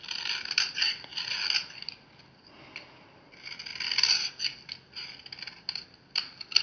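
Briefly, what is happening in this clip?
A blade cutting and scraping through a crumbly bar of soap.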